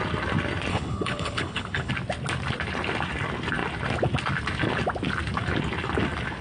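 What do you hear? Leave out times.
Small wood campfire crackling, with irregular faint snaps and a few sharper pops.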